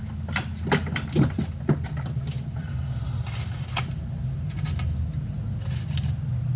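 Scattered light clicks and rattles of small hard objects being handled, over a steady low hum.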